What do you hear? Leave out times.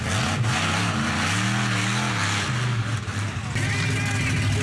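Monster truck engine revving hard and dropping back again and again as the truck drives around the arena.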